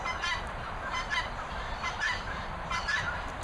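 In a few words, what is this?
bird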